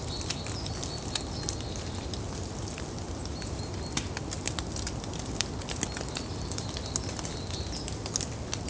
Forest Reserve Stachel Nature Park Haßberge - Meltin snow Nature Park Hassberge Germany -Tree ear microphone setup
The area here at the ''Stachel'' forest reserve can only be reached on foot. The hike leads across extensive meadows to the edge area between open country and the forest area where this recording was made. This field recording was recorded with a tree ear microphone setup. This extraordinary living space has always fascinated me. Now I am trying to make these unique moments audible for now and for the future of this very special place here in this protected area.
Landkreis Haßberge, Bayern, Deutschland